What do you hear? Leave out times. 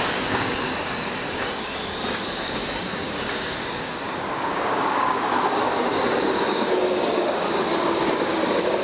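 Low-floor electric tram (CroTram TMK 2200) running over curved track and points.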